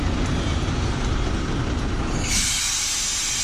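Ashok Leyland tourist bus's diesel engine and road rumble heard from the driver's cab while under way. About two-thirds of the way through, the rumble drops away and a loud, steady hiss takes over.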